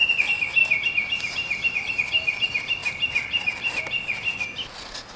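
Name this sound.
knife, bird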